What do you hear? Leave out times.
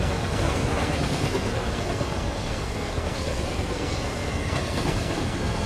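Intermodal freight train rolling past, its cars' steel wheels clacking and rumbling over the rails. The sound is steady.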